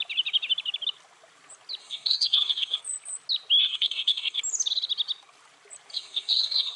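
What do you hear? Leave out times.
European robin singing.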